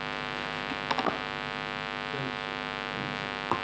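Steady electrical mains hum with a few short clicks, the sharpest a little over a second in and two more near the end.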